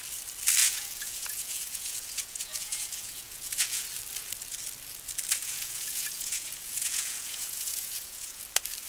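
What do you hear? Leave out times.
Dry sand-cement lumps crushed and crumbled by hand.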